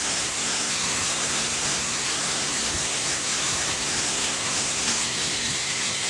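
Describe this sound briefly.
Waterfall's steady rush of water falling onto rocks, loud and even.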